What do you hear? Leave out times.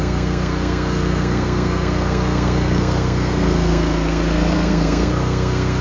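Small gas engine of a Wolfe Ridge 28-ton log splitter running steadily while it splits firewood rounds.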